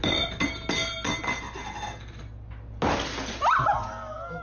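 White dinner plates, said to be unbreakable, thrown onto a hard wooden floor: several sharp clattering impacts with a ringing clink as they bounce without breaking. About three seconds in, a loud crash as a plate shatters, followed by a short falling cry.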